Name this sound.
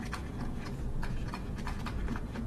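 stylus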